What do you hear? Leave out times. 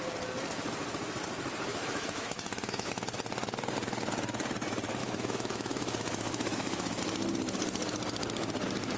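Street traffic heard from a moving vehicle.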